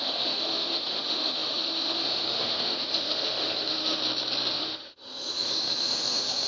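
Mahindra tractor's diesel engine labouring under a heavy load, pulling a loaded sand trolley hard enough to lift the front wheels. It runs steadily, breaking off for a moment about five seconds in, then carries on.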